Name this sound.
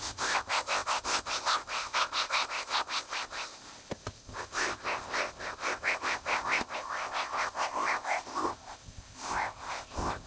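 towel scrubbing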